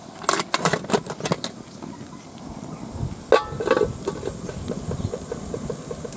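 A few knocks and crackles from firewood in the fire, then a single sharp metallic clink with a short ring, the loudest sound, as the aluminium steamer plate meets the pot. After the clink comes a fast, even ticking of about five a second.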